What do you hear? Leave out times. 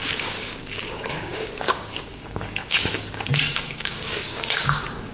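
Close-miked chewing with crisp, irregular crunching bites of crispy fried food, in an eating-sound recording.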